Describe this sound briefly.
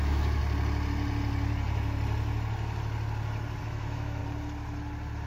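Farmtrac 35 tractor's diesel engine running steadily under load as it pulls a seed drill away, growing gradually fainter.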